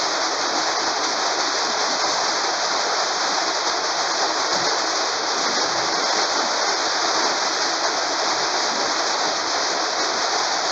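A steady, even hiss with nothing else standing out: background noise of the recording room.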